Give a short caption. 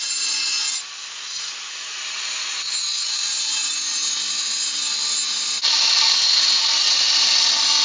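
Angle grinder with a cut-off wheel cutting through an unhardened high-carbon steel bar: a steady, loud, hissing grind.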